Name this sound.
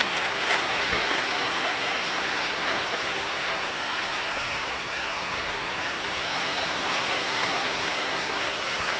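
rain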